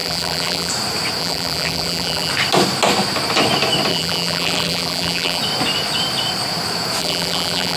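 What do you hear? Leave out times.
Insects chirring steadily in a high, even drone, with faint scattered chirps. A few short clicks are heard.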